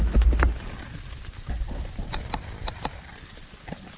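Heavy rain falling on a tent, heard from inside. A low rumble from the camera being moved comes in the first second, and a few sharp ticks follow about two to three seconds in.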